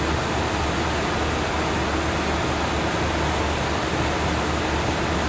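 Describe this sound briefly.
Steady interior noise of an airliner in flight: an even rush of airflow and engine noise with a constant low hum underneath.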